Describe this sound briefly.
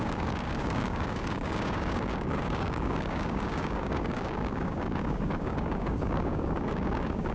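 Motorcycle ride at cruising speed: heavy wind buffeting the microphone over the bike's engine and road noise, steady and loud.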